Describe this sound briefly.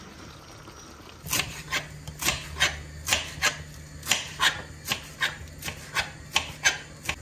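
Kitchen knife chopping parsley on a glass cutting board.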